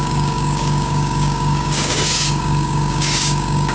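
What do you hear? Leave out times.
Old air spray gun run at about 100 psi, spraying paint in many short hissing bursts.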